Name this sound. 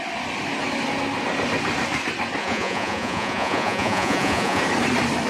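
train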